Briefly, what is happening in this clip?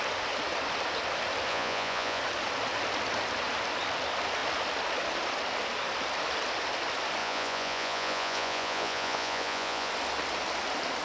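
River water rushing steadily over shallow gravel bars and riffles, a continuous even rush with no breaks.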